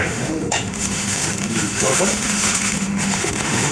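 A plastic spoon stirring and turning chopped lemongrass and pieces of meat in a metal pot, a steady rustling and scraping, with one sharp knock of the spoon about three-quarters of a second in.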